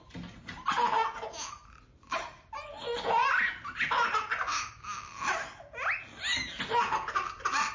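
A baby laughing hard in repeated bursts of belly laughter.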